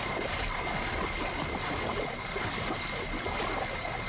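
Night swamp chorus of frogs: a steady high ringing note, a higher trill that comes and goes three times, and many short clicking croaks.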